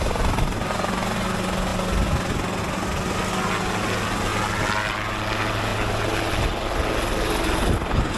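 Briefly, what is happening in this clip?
Small light helicopter hovering low, its engine and rotor running steadily with a constant low hum under a wide rushing noise.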